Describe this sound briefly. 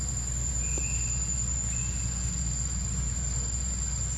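Forest insects: a steady high-pitched drone.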